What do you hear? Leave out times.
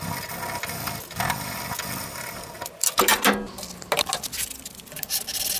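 Sandpaper rubbing by hand along a wengé and teak knife handle: a faint, hissing back-and-forth scratch in spells, with a few abrupt breaks.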